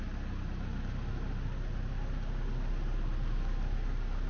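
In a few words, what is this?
traffic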